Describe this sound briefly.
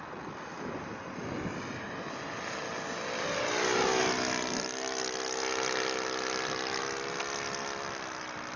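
SC91FS four-stroke glow engine of a radio-controlled model plane, turning a three-blade propeller in flight.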